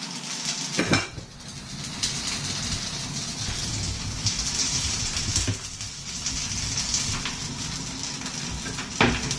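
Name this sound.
pots and utensils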